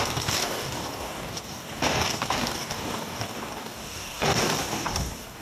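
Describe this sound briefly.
Mountain bikes passing close by, one after another.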